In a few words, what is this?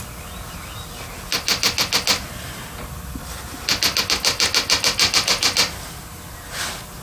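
ratchet wrench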